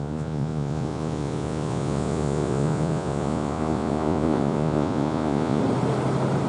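Road traffic moving off: cars and a pickup truck pulling away and driving across the railroad tracks, engines running over a steady hum of tyre noise.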